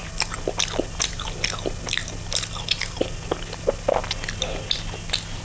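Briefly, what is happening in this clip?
Close-miked eating of rice and fried fritters by hand: chewing with wet mouth clicks and smacks, with soft crunches of fried batter.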